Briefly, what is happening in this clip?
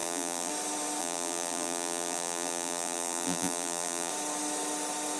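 Boxford BUD lathe running at steady speed with a steady motor and gear hum while small brass work is turned and parted off.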